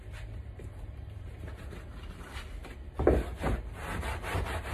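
Gloved hands rubbing sawdust off a CNC-cut pine board in quick repeated strokes, starting with a thump about three seconds in. Before that, only a faint rustle as a work glove is pulled on.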